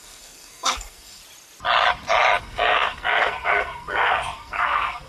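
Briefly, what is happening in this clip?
Rufescent tiger heron calling.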